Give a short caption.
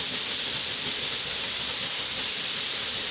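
Nilgiri Mountain Railway X-class rack steam locomotive working past close by: a steady loud hiss of escaping steam.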